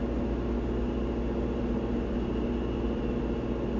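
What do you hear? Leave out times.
Steady machine hum with several constant low tones and a faint high whine over it, unchanging throughout.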